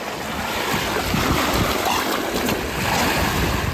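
Small waves breaking and lapping on a sandy shore, with wind buffeting the microphone. A brief sharp sound stands out about two seconds in.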